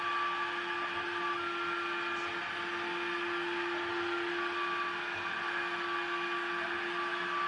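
Suction window-cleaning robot running on a glass shower panel: the steady whine of its vacuum fan motor as it crawls across the glass.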